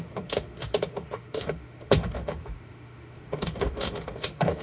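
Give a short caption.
Irregular bursts of small metallic clicks and taps from a socket on a long extension working screws loose inside a solar inverter's wiring compartment.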